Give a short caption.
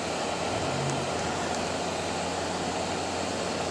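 Steady road noise of a moving car heard from inside the cabin: tyres and wind rushing evenly.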